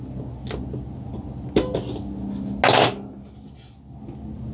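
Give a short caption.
Sharp clicks and knocks of plastic and metal parts of a laser printer fuser assembly being worked by hand and set down on a table, coming in several short scattered clusters.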